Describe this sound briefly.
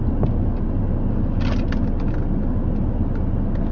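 Steady low rumble of a car heard from inside its cabin.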